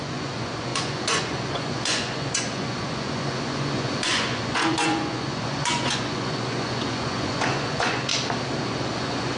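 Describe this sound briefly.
Irregular sharp metal clicks and taps, about a dozen, as steel brake return springs and a brake spring tool are worked onto the anchor post of a Jeep Cherokee's rear drum brake shoes. They sound over a steady shop hum.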